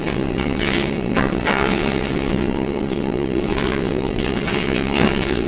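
A person drinking from a glass, with short swallowing sounds about a half and one and a half seconds in, over a steady low hum.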